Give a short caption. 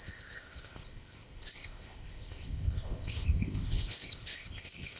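Caged sogon songbird singing.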